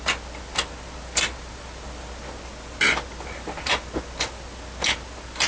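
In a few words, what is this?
eating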